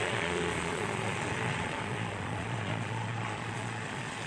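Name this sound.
vehicle engine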